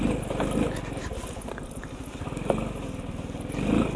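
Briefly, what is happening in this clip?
Sanya X50 110cc moped engine running at low speed on a bumpy dirt track.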